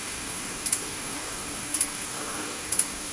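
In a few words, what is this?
computer mouse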